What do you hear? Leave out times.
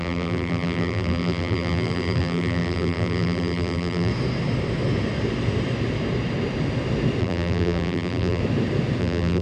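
Lockheed L-1011 TriStar's three Rolls-Royce RB211 turbofans running at taxi power as the airliner rolls past: a steady rumble with a faint high turbine whine.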